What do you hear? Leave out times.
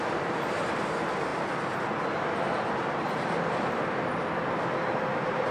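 Freight train's open-top cars rolling past on the rails, a steady rolling noise of wheels on track with a faint steady whine underneath.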